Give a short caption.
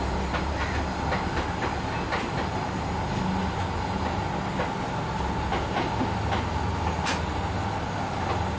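Handheld butane blowtorch burning steadily, its flame hissing as it heats a copper pipe joint on a fridge strainer for brazing. A few faint clicks come and go.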